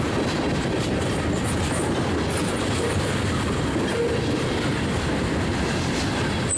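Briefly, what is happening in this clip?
Steady loud rumble of a freight train's tank cars rolling past close by, their steel wheels clattering over the rail joints.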